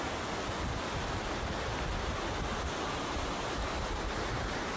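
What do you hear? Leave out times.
Steady rushing of a fast mountain river tumbling over rocks, with an uneven low rumble underneath.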